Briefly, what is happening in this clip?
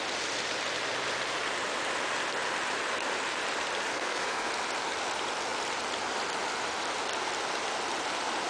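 Fast-moving floodwater rushing past, a steady, even hiss of water.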